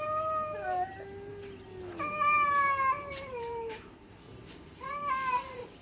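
Domestic cat yowling: two long, drawn-out calls that fall in pitch, then a shorter one about five seconds in, the low threatening yowl of an agitated cat after a fight.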